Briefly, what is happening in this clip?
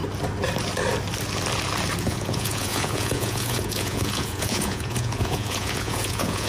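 Plastic bubble-lined courier mailer being handled and turned over, crinkling and crackling.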